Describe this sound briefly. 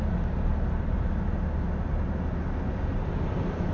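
Steady road and engine drone heard from inside a car cruising at highway speed, mostly low rumble from the tyres and engine.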